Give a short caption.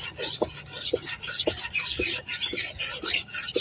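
A curved billhook blade (banana-cutting aruval) stroked rapidly back and forth against a wooden sharpening stick to hone its edge.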